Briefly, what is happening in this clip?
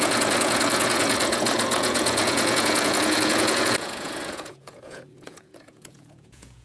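Domestic sewing machine running a zigzag stitch along the edge of denim fabric.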